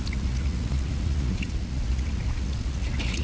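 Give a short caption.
Kayak paddling on calm water: paddle dips and splashes over a steady low rumble.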